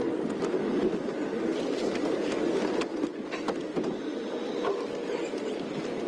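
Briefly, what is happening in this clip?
Open safari vehicle's engine running as it drives slowly off-road over rough ground, with knocks and rattles from the bodywork.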